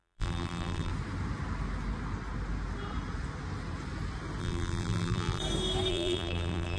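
Steady street traffic noise with a low rumble, starting after a brief silence. Near the end, a few short horn toots.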